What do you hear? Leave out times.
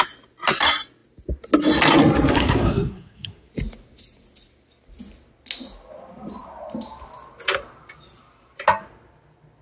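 Kitchen dishes and utensils being handled: irregular sharp clinks, taps and clatters.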